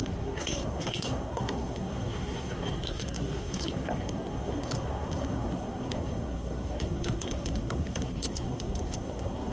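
Revolver being reloaded by hand: scattered small metallic clicks and clinks of cartridges and the cylinder being handled, in clusters about half a second in, around two and a half to three and a half seconds in and again from about six and a half to eight and a half seconds in, over a steady low background rumble.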